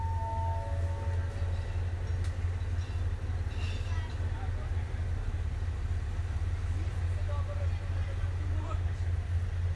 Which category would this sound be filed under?
Soundscapes > Other